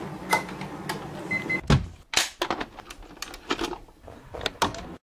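A VCR taking in and loading a videocassette: a run of mechanical clicks and clunks over a steady motor hum, with a couple of short faint beeps early on. It cuts off suddenly about five seconds in.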